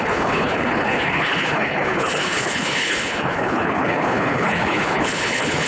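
Factory-floor noise on a truck assembly line: a steady mechanical din, with short bursts of hissing about one and a half seconds in and again about four and a half seconds in.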